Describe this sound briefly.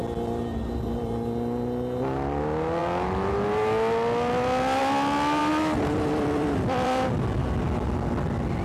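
Honda CBR1000RR superbike's inline-four engine heard over heavy wind rush. It runs steadily.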